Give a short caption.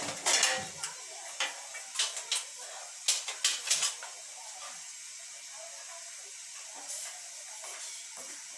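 Steady hiss of a gas stove burner heating a pot of urad dal batter.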